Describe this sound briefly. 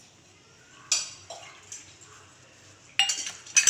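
A spoon clinking and scraping against a metal pot while a thin tamarind broth with shallots is stirred.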